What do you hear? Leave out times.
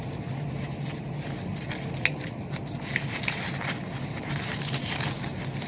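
Folded sheet of letter paper crinkling and rustling in the hands as the pleats of an origami magic ball are pinched and reverse-folded.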